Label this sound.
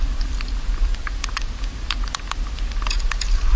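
clicks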